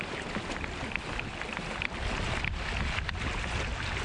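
Wind buffeting the microphone over water rushing and splashing along the hull of a Pelican Catch Hydryve pedal-drive kayak being pedalled fast.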